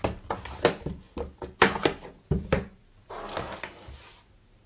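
A small plastic dashcam and its suction-cup car mount handled and set down on a wooden tabletop: a quick run of clicks and knocks, then a brief rustling scrape across the table about three and a half seconds in, and one last knock near the end.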